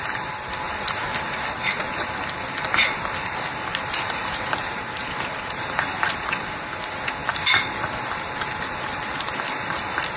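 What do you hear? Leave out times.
A cat eating from a bowl: faint, irregular small clicks and smacks of chewing and licking.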